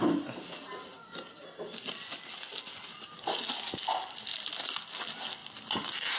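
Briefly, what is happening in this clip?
Plastic courier bag crinkling and rustling as hands pull a cardboard box free of it, in uneven surges with scattered clicks and scrapes of the box.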